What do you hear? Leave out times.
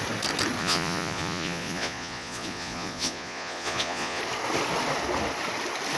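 Sea surf washing against rocks, with wind buffeting the microphone and louder surges of water.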